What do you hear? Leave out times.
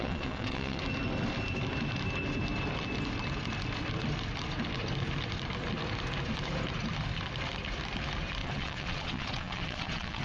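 Horses drawing a funeral caisson clip-clopping on a paved road, with marching footsteps.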